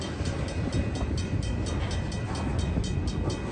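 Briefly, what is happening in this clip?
Double-stack intermodal container well cars of a freight train rolling past: a steady, loud rumble and clatter of steel wheels on the rails.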